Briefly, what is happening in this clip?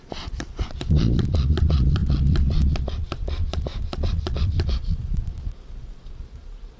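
Beehive equipment being handled: a quick run of sharp clicks and scrapes.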